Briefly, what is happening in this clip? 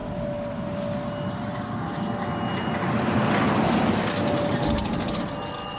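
A motor vehicle passing on the road.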